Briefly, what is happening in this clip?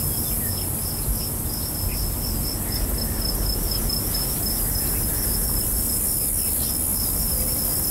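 Crickets chirping in a grassy field.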